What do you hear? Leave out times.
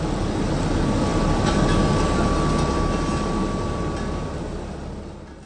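Vögele asphalt paver running while it lays asphalt.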